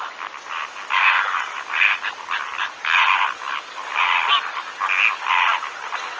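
Water birds calling: short, harsh calls repeated about once or twice a second, eight or so in all, with brief gaps between them.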